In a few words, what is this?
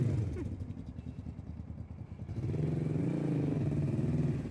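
motorcycle engine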